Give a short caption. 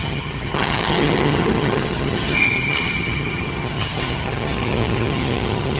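Ice hockey play heard close to the goal in an echoing rink: skates scraping the ice, with knocks and thuds from sticks, puck and boards.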